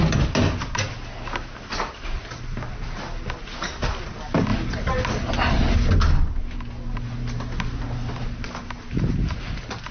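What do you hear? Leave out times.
Walking and handling noises at a home breaker panel: its metal door is opened and a tripped circuit breaker is switched back on, with scattered knocks and clicks and one loudest knock late on. A steady low hum runs underneath.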